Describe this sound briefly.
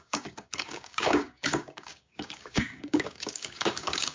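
A glossy slime squeezed and pressed by hands, giving off irregular sticky clicks, pops and crackles.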